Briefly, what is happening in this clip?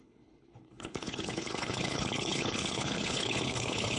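Three sharp lighter clicks.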